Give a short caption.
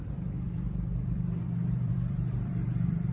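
A motor vehicle's engine passing by.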